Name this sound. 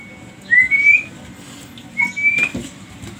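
whistle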